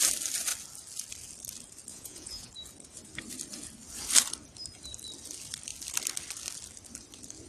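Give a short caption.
Dry fallen leaves and grass rustling and crackling in short, irregular bursts, with a few sharp snaps, as hands and a knife work at ground level to cut and pull herb stems free.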